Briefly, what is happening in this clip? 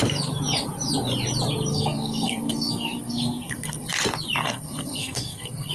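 Small birds chirping rapidly, a dense stream of short high falling chirps.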